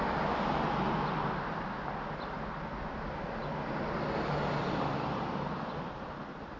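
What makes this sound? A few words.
traffic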